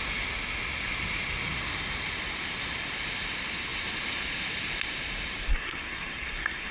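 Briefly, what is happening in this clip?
Shallow ocean surf washing up the beach in a steady hiss.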